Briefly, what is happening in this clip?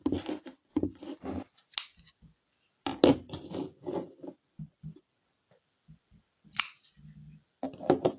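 Folding pocket knives being picked up and set down by hand: irregular clicks, scrapes and knocks.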